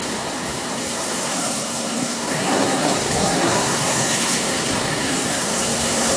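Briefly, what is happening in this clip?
Electric wet floor-grinding machine running, its grinding head grinding a stone floor under a water feed.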